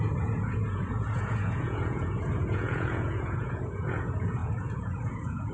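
Steady engine rumble and road noise of a delivery vehicle heard from inside the cab while it drives in traffic.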